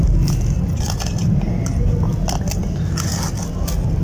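Firm oily samosa dough being pinched and torn into small pieces by hand in a metal tray: faint sticky pulling sounds with scattered small crackles and clicks, over a low steady hum.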